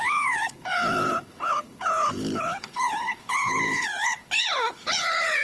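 Newborn Rottweiler puppy crying: a run of loud, high-pitched, wavering whines and squeals, the last two sliding down in pitch, with short lower grunts between them.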